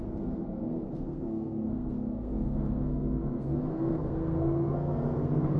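Enviro 400 Trident double-decker bus under way, heard from the upper deck. Its engine and driveline give a steady drone of several hums with light rattles, and the drone grows louder about three to four seconds in.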